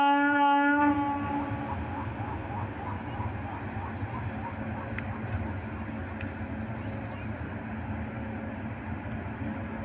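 Indian Railways electric locomotive's horn sounding a long blast that cuts off about half a second in, followed by the low, steady rumble of the train approaching.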